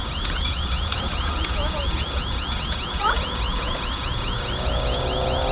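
Cicada calling: a steady high chirp repeating evenly, about five to six times a second.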